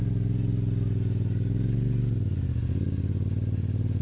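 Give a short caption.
Side-by-side UTV engine idling steadily.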